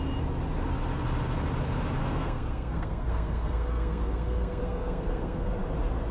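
Kenworth T800 dump truck's Cummins X15 diesel engine running under way, a steady drone heard from inside the cab.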